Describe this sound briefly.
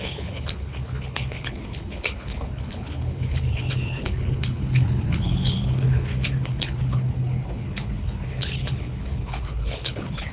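Close-miked eating.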